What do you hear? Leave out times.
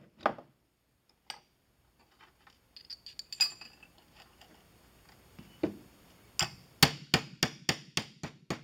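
Ball peen hammer tapping a folded strip of sheet brass against a concrete floor, hammering it closed to form a hinge.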